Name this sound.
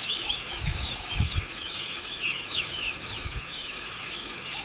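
cricket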